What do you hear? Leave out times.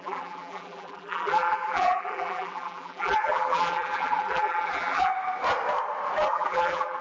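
Dogs yipping, whining and barking in rough play. The calls come in loud bursts with short lulls between them.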